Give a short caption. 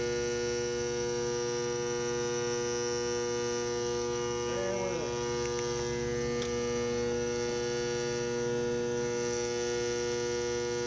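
Induction bearing heater humming loudly and steadily with an electrical mains hum while it heats a bearing on its yoke.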